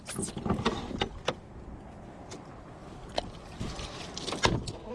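Irregular knocks, clicks and thumps of a landing net and gear against a plastic kayak hull, with some splashing, as a hooked white bass is netted alongside; the loudest thump comes a little before the end.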